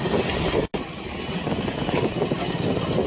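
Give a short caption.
Busy street traffic: a motorcycle engine running under a steady road noise.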